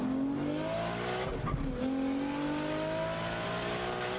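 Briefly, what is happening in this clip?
Toyota Supra's engine under hard acceleration, heard from inside the cabin.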